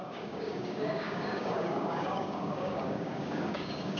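Steady background din of a busy eatery: indistinct voices and room noise. A single sharp clink, a spoon against a ceramic bowl, comes near the end.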